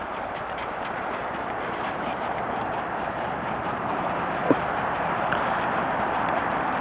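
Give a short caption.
Hoofbeats of a ridden Rocky Mountain Horse mare on dirt and gravel, a run of light clicking strikes.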